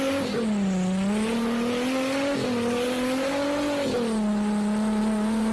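A Jeep Cherokee's engine running loud at high revs as it ploughs through deep mud, its pitch rising and falling with the load, with a rushing hiss over it.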